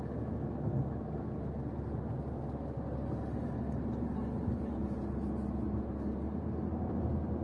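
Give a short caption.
Steady engine and road noise heard inside the cabin of a moving car.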